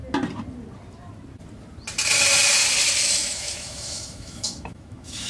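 A loud hiss lasting about three seconds, starting suddenly about one and a half seconds in and then fading, with a short knock before it and a click near its end.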